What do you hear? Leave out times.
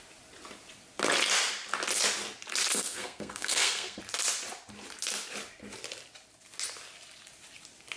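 Purple glitter slime being squeezed and kneaded by hand.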